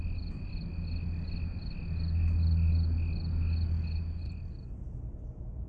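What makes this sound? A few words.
insect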